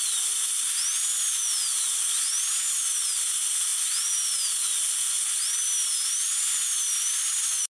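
High-speed dental air-turbine handpiece with a bur cutting a tooth preparation: a steady high hiss with a whine that rises and falls in pitch several times. It cuts off suddenly near the end.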